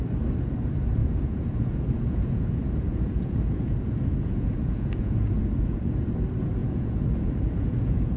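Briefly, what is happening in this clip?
Steady low rumble of a truck driving on the road, heard inside the cab: engine and tyre noise.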